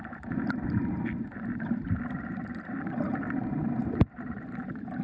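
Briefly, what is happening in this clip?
A boat's motor runs with a steady drone, under irregular water sloshing and gurgling and a few knocks.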